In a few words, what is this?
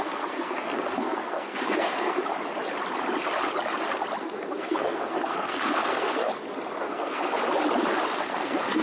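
water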